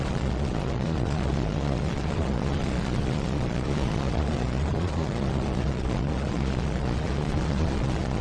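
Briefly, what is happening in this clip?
Heavy wind buffeting on the microphone of a motorcycle running flat out at top speed. The engine's steady drone sits underneath at a constant pitch.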